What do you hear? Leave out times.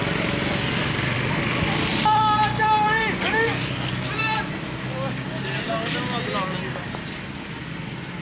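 Street traffic with motorcycles passing close by.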